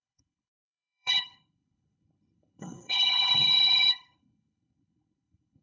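A telephone ringing for an incoming call: one short ring about a second in, then a longer ring of about a second starting around three seconds in.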